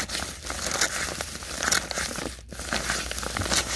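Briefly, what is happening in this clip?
Yellow padded paper mailer crinkling and rustling as it is handled and squeezed up close to the microphone.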